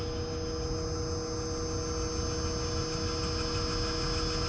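Steady machine hum made of several fixed, unchanging tones, with no rise or fall in pitch.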